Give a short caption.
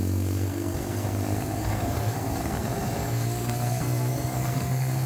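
Mutt Akita 125's single-cylinder engine running through a slash-cut exhaust freshly repacked with glass fibre, heard on the move.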